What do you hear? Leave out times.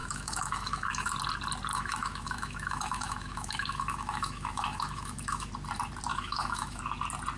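Small tabletop waterfall fountain made from a broken vase, running: water trickling and pattering steadily from several spouts into the foamy basin below, over a faint steady low hum.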